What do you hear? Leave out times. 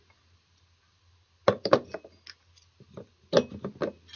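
Foil capsule crinkling and tearing off a bottle of Osborne port, with the stopper cork worked out.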